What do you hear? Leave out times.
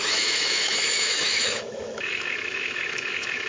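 Huina RC excavator's small electric motors and gearboxes whining as the boom, arm and bucket move, the tone stepping on and off as each movement starts and stops, with scattered clicks.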